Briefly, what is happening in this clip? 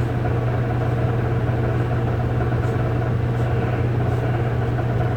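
Steady low hum with an even background hiss.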